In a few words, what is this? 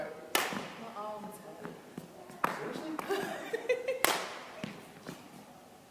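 badminton racket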